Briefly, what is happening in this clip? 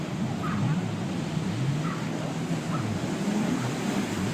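Several jet skis running out on the water, their engines rising and falling in pitch and overlapping as the riders throttle up and back while circling, over the steady wash of surf.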